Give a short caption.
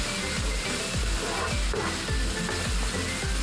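Bacon and chopped red onion sizzling in a nonstick frying pan, stirred with a spatula that scrapes and taps against the pan.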